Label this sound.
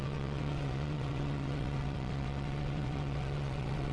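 diesel truck engine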